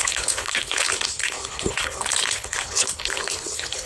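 Plastic wrapper of a Mexican candy crinkling in irregular crackles as fingers pick and peel it open.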